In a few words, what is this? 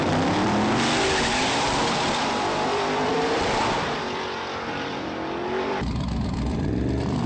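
car engine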